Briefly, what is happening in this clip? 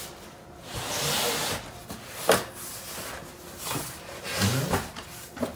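Cardboard cases of toilet paper being shifted and set down: several dull knocks and thumps.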